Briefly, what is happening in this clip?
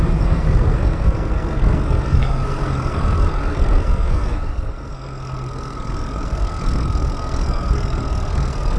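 Lyric Graffiti electric bike underway: a heavy rumble of wind and tyre noise with the electric motor's steady whine, which drifts slowly up and down in pitch with speed.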